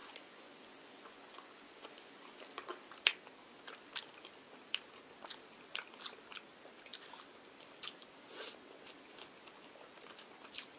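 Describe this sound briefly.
Close-miked chewing of soft white bread: scattered wet mouth clicks and smacks, quiet overall, with short gaps between them.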